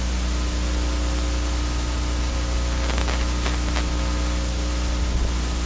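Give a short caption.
Steady electrical hum and hiss with no other sound on a silent film transfer.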